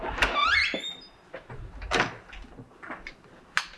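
A door opening, with a rising hinge squeak near the start, then several sharp knocks and clicks.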